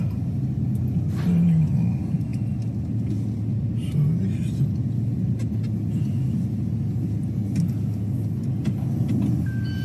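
Steady low rumble of a car's engine and tyre noise heard from inside the cabin while driving.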